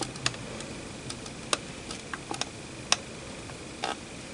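Irregular faint sharp crackles and ticks, about ten over a few seconds with one longer sizzle near the end: solder and flux spitting as a soldering iron's tip heats a joint between two copper strips.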